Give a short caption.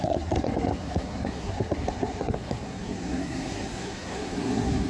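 Wind and rain on a phone microphone.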